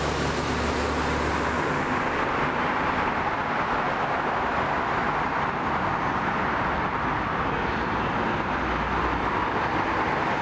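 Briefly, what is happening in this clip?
Steady rushing noise of road traffic, even and unbroken.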